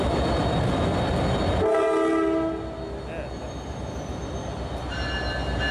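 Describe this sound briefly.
NJ Transit trains at a station platform: a locomotive running close by.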